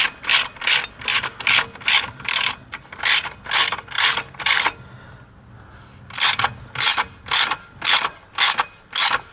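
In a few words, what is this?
ratchet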